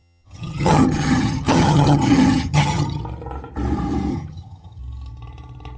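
Lion vocalizing: about half a second in, four loud, rough roars in quick succession, then a quieter, lower growl that carries on.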